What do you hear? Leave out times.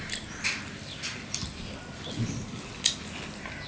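A hand mixing rice and curry on a plate.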